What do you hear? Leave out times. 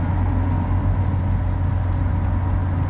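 Steady low background hum with a faint high steady tone above it, even throughout with no clicks or changes.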